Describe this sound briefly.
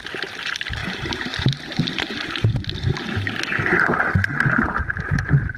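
Muffled underwater gurgling and rushing of water, heard from beneath the surface, with irregular low rumbles and a bubbly crackle throughout.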